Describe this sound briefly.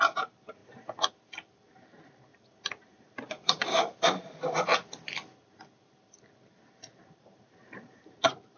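Metal spoon clinking and scraping against a ceramic bowl while ice cream is eaten, with some chewing and mouth sounds. The clicks come in irregular bursts with quiet pauses between mouthfuls, over a faint steady hum.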